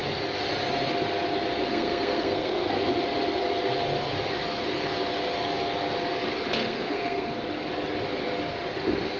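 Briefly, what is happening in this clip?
Shark Duo Clean lift-away upright vacuum cleaner running steadily on a laminate floor in its hard-floor setting: a constant motor whine and rush of air.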